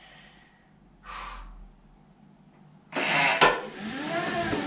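A faint breath out, then a heavier puff of breath about three seconds in. Near the end the road bike's tyres start spinning on the cycling rollers, a whirring hum that wavers and climbs in pitch with the pedalling.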